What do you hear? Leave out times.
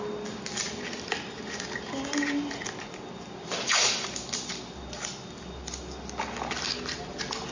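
Masking tape pulled off the roll and torn into strips by hand.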